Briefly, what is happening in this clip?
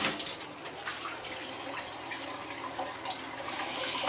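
Water running hard through a Symmons tub/shower valve.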